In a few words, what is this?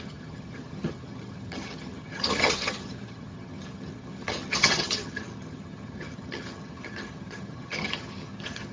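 cat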